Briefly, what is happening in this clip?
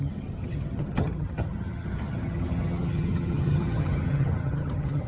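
A steady low rumble with a few sharp clicks of a key and handle working the lock of a PVC front door.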